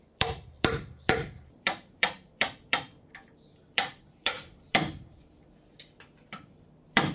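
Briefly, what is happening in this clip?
Hammer blows on galvanized steel through-bolts set in a laminated white oak boat stem.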